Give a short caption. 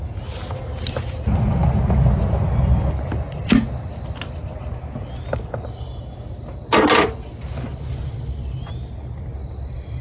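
Hand tools and metal parts being handled on a new automotive AC compressor as its shipping cover plate is unbolted and removed.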